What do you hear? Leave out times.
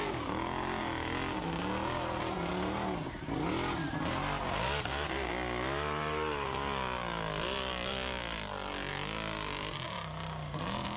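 Big-tire unlimited-class mud racer's engine revving hard during a run, its pitch climbing and dropping again and again.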